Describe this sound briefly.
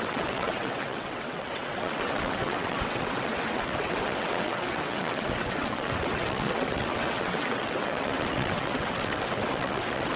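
Shallow rocky stream rushing over rocks in a small riffle.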